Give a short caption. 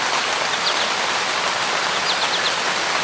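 Steady forest rain falling on leaves and trees: a dense, even patter of drops that keeps up at the same level.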